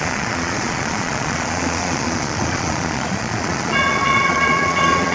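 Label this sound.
crossing bell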